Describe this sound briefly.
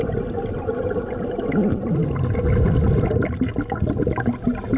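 Continuous water gurgling and rumbling, broken by three short hissing bursts.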